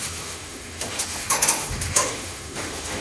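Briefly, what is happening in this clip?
Water running in a stainless-steel grooming tub.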